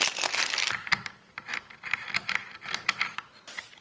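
Clear plastic parts bag crinkling for about a second, then scattered light clicks and taps of plastic parts as a replacement handle is fitted onto a Festool Domino joiner.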